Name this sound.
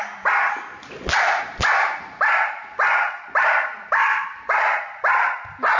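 dog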